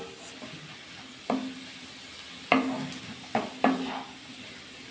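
A spatula stirring red amaranth greens and onions in a kadai. It knocks sharply against the pan about five times, and each knock leaves a short ringing note, over a faint steady sizzle of the greens cooking in oil.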